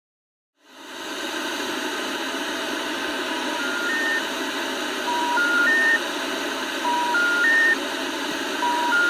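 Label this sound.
intercept tone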